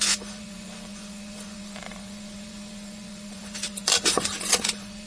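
Steady low hum with a short cluster of sharp clicks and knocks about three and a half seconds in, from a plastic set square and drawing instruments being handled on the drawing sheet.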